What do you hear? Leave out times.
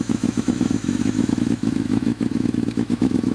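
Formula SAE race car's engine idling steadily and loudly, with a fast, even pulse and no revving, just after being started from an external battery cart.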